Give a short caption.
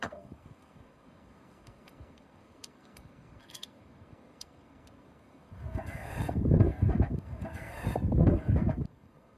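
Sanding block rubbed back and forth along a wooden board.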